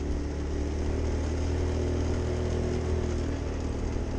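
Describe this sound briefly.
Motorcycle engine running steadily as the bike rides slowly along a road, a constant low hum with no breaks.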